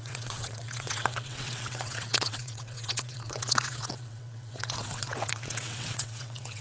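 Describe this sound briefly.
A miniature schnauzer and a West Highland white terrier biting and chewing pieces of cooked dog-food donut.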